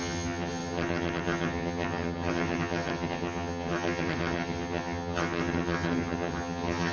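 Covered hopper cars of a freight grain train rolling past close by: a steady heavy rumble of steel wheels on rail, with a clickety-clack each time a set of wheels crosses a rail joint, roughly every second or so. A brief high metallic squeal sounds in the first second.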